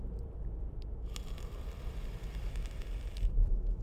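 Car cabin noise while driving: a steady low road and engine rumble, with a rushing hiss that swells in about a second in and stops sharply about two seconds later.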